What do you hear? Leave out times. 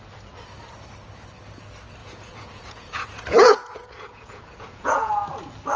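Dog barks.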